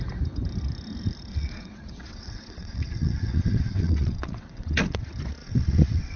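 Spinning reel being cranked while a hooked striped bass is played, its mechanism ticking over a low, uneven wind rumble on the microphone, with one sharp click about four and a half seconds in.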